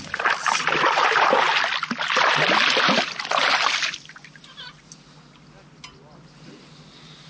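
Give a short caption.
Bursts of splashing water as a hooked rainbow trout thrashes at the surface while it is played to the side of an aluminium boat.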